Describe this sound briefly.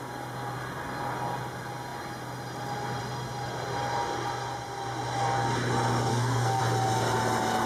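BAe Jetstream twin-turboprop airliner on approach to land, its propellers and Garrett TPE331 turboprop engines droning with a whine over a steady low hum.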